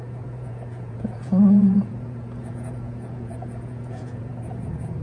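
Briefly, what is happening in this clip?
Graphite pencil sketching lightly on drawing paper over a steady low hum.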